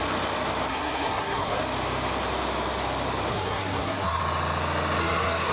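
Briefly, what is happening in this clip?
John Deere farm tractor engine running steadily while the tractor drives.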